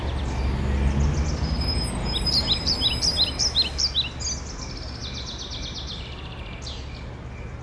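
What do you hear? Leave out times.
A flock of small songbirds calling.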